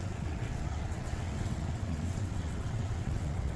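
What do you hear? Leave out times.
Motorcycle engines running with a steady, low rumble, with voices of a crowd underneath.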